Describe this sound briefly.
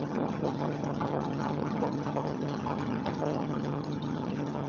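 Water being poured into a washing machine, about one and a half litres added to the wash water, as a steady pouring rush over a low steady hum.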